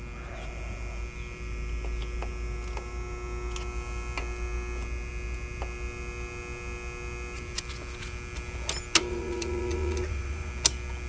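Steady electrical hum, with scattered light clicks and taps and a short buzzy tone about nine and a half seconds in.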